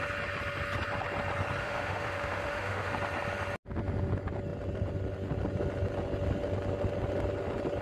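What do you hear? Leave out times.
Small motorboat's engine running steadily under way, one steady droning note over rushing water and wind.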